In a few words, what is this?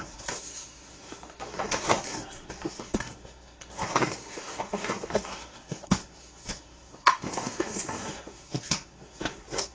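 takeout packaging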